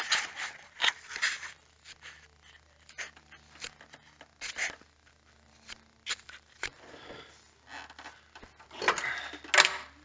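Scattered clinks, knocks and scrapes of metal parts and hand tools being handled while a replacement hydraulic pump is fitted, with a louder cluster of knocks about nine and a half seconds in, over a faint steady low hum.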